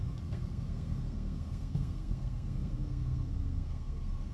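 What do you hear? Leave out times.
Low rumble of a moving city bus.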